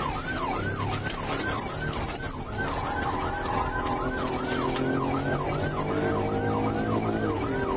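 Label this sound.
siren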